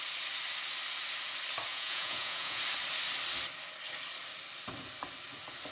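Diced onions sizzling loudly in hot oil in a stainless steel pan, stirred with a wooden spoon. The sizzle eases a little about three seconds in, and the spoon knocks against the pan a few times.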